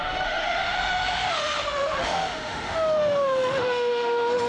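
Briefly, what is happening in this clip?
Pagani Huayra R's naturally aspirated V12, running through an unrestricted exhaust at high revs, gives a loud, screaming, high-pitched note.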